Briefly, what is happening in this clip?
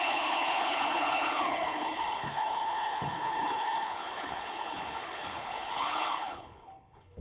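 Handheld hair dryer blowing, a steady whine over rushing air.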